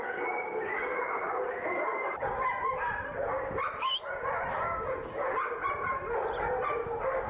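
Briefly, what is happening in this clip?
Many kennelled shelter dogs barking, yipping and whining at once in an overlapping chorus.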